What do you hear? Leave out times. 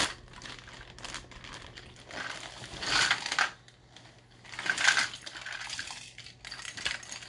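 Clear plastic zipper bag crinkling and rustling in irregular bursts as it is pulled open and handled.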